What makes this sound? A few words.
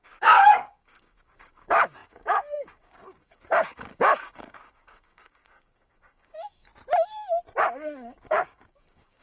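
dog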